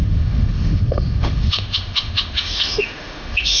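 Birds chirping: a quick run of short chirps, about five a second, in the middle of the clip, after a low rumble in the first second and a half.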